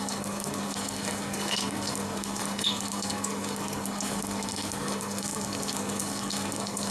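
Pişi dough frying in oil that is not yet fully hot, giving only a faint, sparse sizzle of scattered crackles and pops over a steady low hum.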